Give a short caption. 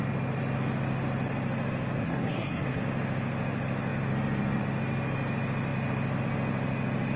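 Heavy diesel engine of a mobile crane running steadily through a heavy lift, a loud low drone.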